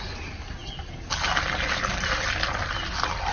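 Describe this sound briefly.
Fuel pouring from a plastic jerrycan through a plastic funnel into a generator's fuel tank.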